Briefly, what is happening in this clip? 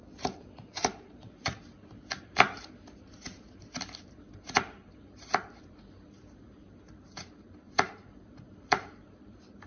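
Chef's knife slicing garlic cloves on a plastic cutting board.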